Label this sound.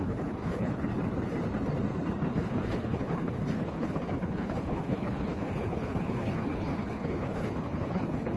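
train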